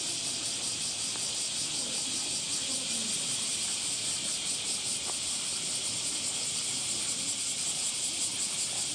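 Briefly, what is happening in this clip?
A steady chorus of cicadas: a dense, high buzz that pulses rapidly and does not let up.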